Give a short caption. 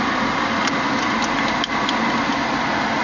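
Cabin climate-control blower fan running steadily with an even rushing hiss.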